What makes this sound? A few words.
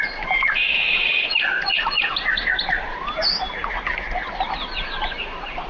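birds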